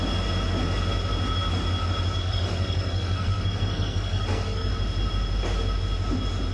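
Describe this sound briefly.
EMD WDP4D diesel locomotive's 16-cylinder two-stroke engine running with a loud, low drone as the train pulls out.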